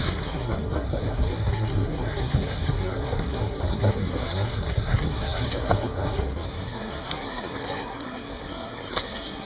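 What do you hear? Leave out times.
Wind buffeting the microphone and sea water rushing past a moving boat, with heavy irregular rumble.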